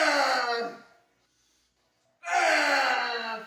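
A man's loud, strained groans under a 230 lb incline barbell bench press: two drawn-out cries of about a second each, falling in pitch, one just after the start and one near the end.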